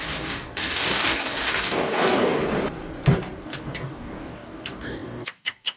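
Foil rustling and a baking dish and wire rack clattering in a countertop convection oven, then the oven's glass door shutting with a sharp knock about two and a half seconds in. Near the end comes a rapid even series of short clicks, about six a second.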